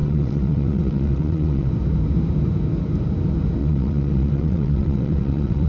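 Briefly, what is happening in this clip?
Steady low rumble of an Airbus A319 taxiing on the ground with its jet engines at idle, heard from inside the passenger cabin.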